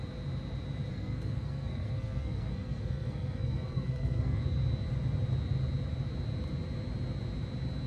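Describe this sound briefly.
Caltrain commuter train heard from inside a passenger car, pulling out of a station and picking up speed.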